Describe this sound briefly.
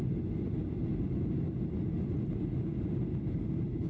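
Cabin noise inside a jet airliner in flight: the steady, loud, low rumble of the engines and rushing air, unchanging throughout.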